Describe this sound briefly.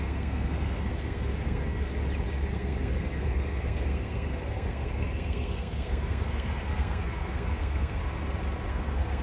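Nova Bus LFS city bus pulling away from a stop.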